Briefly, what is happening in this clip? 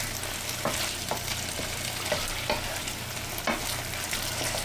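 Diced chicken sizzling steadily in a frying pan while a wooden spatula stirs it.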